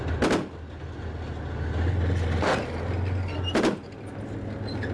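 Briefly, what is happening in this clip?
Soviet-era tank's diesel engine running, swelling louder at times, with about six sharp gunshots at irregular intervals.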